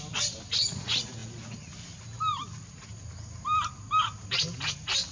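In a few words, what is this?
monkey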